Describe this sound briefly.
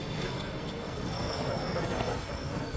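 Steady engine and road noise of a moving road vehicle, a low rumble with no breaks.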